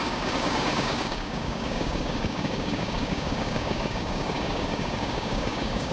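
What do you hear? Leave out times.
Passenger express train running at speed: a steady noise of wheels on the rails, heard from a window seat inside the coach.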